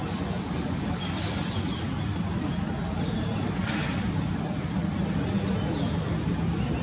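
Steady low hum of motor traffic running without a break, with faint high chirps scattered over it and a brief crackle about four seconds in.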